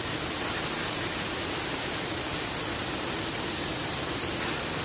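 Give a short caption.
Petrol-engine-driven chopper-grinder running steadily under load, making a steady, dense rushing noise as its blades grind the material fed into it. It is powered by a 6.5 HP single-cylinder Matrik engine.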